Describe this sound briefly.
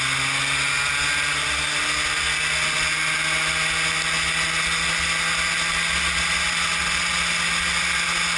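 Kid kart's small engine running hard on track from onboard.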